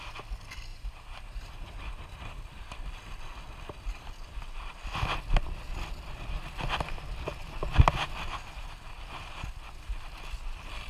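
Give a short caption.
Wheels rolling over an asphalt road, with wind buffeting the microphone.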